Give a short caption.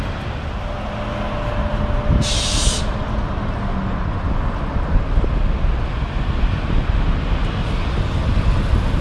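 Street traffic on a city bus corridor.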